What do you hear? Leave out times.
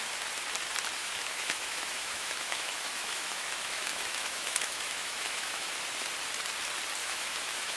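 Light drizzling rain falling steadily: an even hiss with scattered individual drops splashing.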